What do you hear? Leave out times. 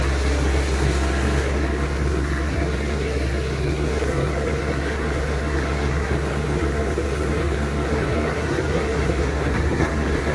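Bobcat S450 skid-steer loader's diesel engine running steadily as the machine scoops and carries a bucket of stone dust.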